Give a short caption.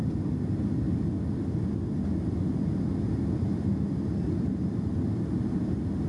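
Boeing 767-300ER's turbofan engines spooling up to takeoff thrust, heard from inside the cabin beside the engine.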